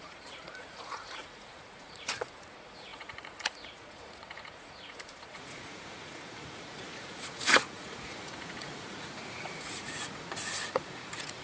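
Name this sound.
wood knocking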